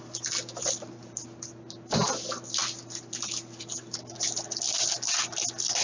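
Sealed trading-card box being torn open by hand: a run of short scratchy tearing and crinkling noises of cardboard and wrapper, busiest in the last two seconds, with one dull knock about one and a half seconds in.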